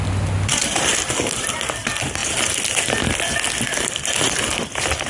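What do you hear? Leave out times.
Dry leaf litter, twigs and soil crackling and crunching as a hand digs out and pulls up a porcini mushroom.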